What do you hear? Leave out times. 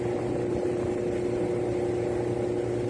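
A boat engine running steadily under a wash of wind and water noise.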